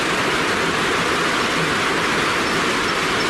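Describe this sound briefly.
A forest stream runs steadily throughout. Two short bird songs of fast repeated notes sound over it.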